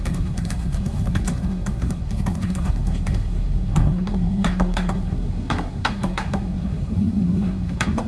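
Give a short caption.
Typing on a BMAX Y11 laptop keyboard.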